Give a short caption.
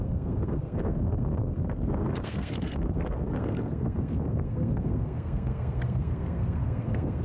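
Wind buffeting the microphone on a moving motorboat, over a steady low rumble of engine and water.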